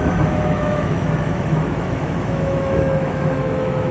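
Tobu 9050 series electric commuter train running, heard from inside the passenger car: a steady rumble of wheels on rail with faint whining tones above it.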